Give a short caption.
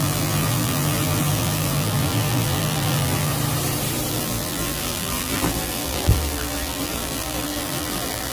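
Chicken legs sizzling steadily in hot grease in a cast iron skillet.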